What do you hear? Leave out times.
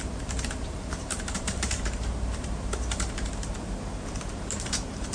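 Keyboard typing: quiet, irregular key clicks, some in quick runs, as text is entered on an iPad's keyboard.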